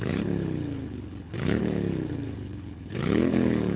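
Motorcycle engine revved three times, about a second and a half apart, each rev climbing quickly and then dropping back towards idle.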